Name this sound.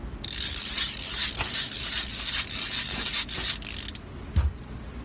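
ratchet wrench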